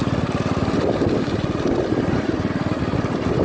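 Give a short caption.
Motorcycle engine running steadily while riding along at an even pace, its drone mixed with wind noise from travelling.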